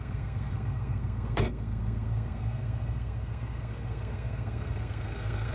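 Blueprint 302 crate V8 with throttle-body fuel injection, headers and dual exhaust, idling steadily. A single sharp knock about one and a half seconds in.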